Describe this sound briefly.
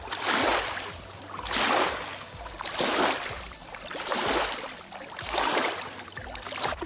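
Small lake waves lapping and washing onto a sandy, rocky shore.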